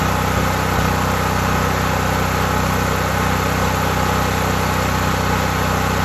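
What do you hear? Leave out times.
Westinghouse WGen5300 portable generator's single-cylinder engine running steadily at a constant speed on its first run.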